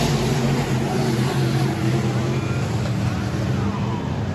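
Dirt-track race cars' engines running at speed in a pack on a dirt oval: a loud, steady engine drone whose pitch shifts slightly as cars pass.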